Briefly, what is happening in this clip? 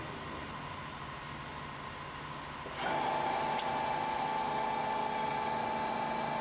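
Tsugami SX20-C CNC Swiss-turn lathe running, a steady mechanical whine made of several held tones.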